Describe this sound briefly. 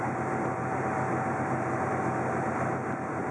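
Steady drone of a car ferry's engines under way, with a constant low hum and a thin steady whine above it, mixed with wind on the microphone.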